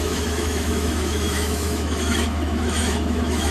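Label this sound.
lathe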